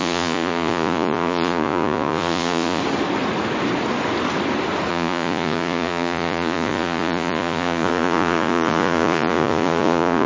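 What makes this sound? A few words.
river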